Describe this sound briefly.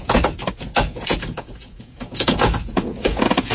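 Hands working under a car dashboard: irregular clicks, knocks and rustling as plastic wire-harness connectors are unplugged and the wiring is moved about.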